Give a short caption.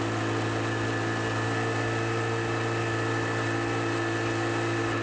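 Outboard boat motor running at a steady speed, a loud, even drone.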